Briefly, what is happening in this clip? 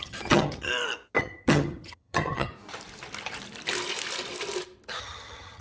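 A quick run of heavy knocks and clanks as chamber pots are stacked, set down and lifted from a rack. Mixed in are the slop and pour of liquid being emptied from them.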